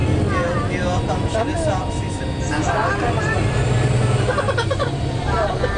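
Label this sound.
bus engine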